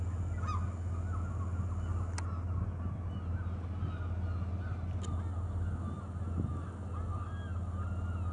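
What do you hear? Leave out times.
Many gulls calling over and over in a busy flock, over a steady low machine hum.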